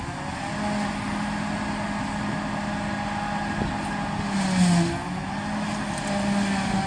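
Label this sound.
forage harvester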